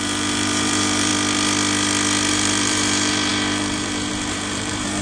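A steady hum made of several even, unchanging tones over a hiss, cutting off suddenly near the end.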